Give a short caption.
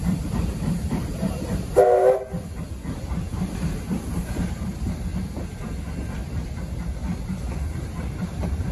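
Steam locomotive T251 working at low speed, with a steady hiss of steam and a fast, rhythmic exhaust beat.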